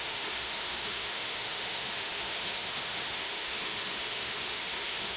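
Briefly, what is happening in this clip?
Chicken pieces sizzling in a stainless steel frying pan.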